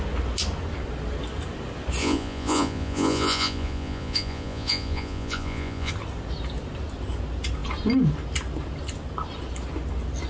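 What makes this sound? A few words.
eating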